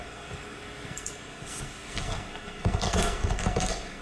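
Typing on a computer keyboard: a quick run of key clicks starts about halfway through and gets denser and louder near the end.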